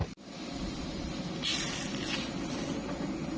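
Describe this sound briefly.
Irregular clinks and knocks of a utensil against an aluminium cooking pot, over a steady low background.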